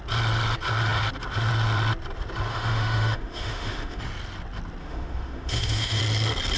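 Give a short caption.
A turning gouge cutting into a spinning River Sheoak (Casuarina) bowl blank on a wood lathe: a scraping cut through very hard, dense timber in repeated passes that stop and start, with the lathe's low hum underneath.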